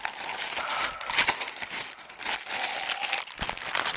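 Christmas wrapping paper being torn open and crumpled by hand close to the microphone: a dense, continuous crackle, with a few dull thumps in the second half.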